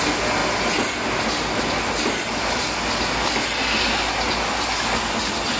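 Automatic can-seaming machine and its conveyor line running steadily, a continuous mechanical clatter, with one sharp click near the end.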